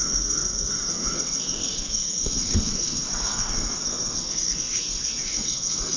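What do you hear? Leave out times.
Steady, high-pitched chorus of insects such as crickets, with faint scattered ticks and rustles beneath it.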